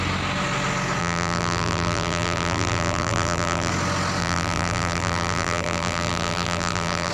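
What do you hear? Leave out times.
Heavy engine idling steadily, a continuous low hum with a steady high whine above it.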